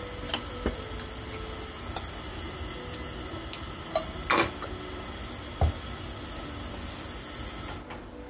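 Steady kitchen hiss with a few scattered clicks and knocks of utensils; the loudest knock comes about halfway through, and the high part of the hiss drops away near the end.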